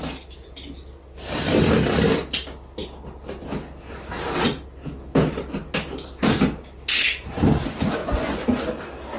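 A cardboard shipping box being cut open with a utility knife: the blade slicing through packing tape, with irregular cardboard rustling, scraping and a few light knocks as the box is handled.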